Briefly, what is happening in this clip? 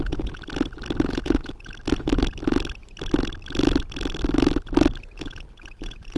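Irregular knocking and rumbling of a handlebar-stem-mounted camera shaking as the bicycle rolls over a rough, wet dirt track.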